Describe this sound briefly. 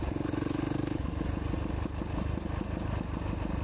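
2009 Yamaha YZ450F's single-cylinder four-stroke engine running as the bike is ridden down a dirt road.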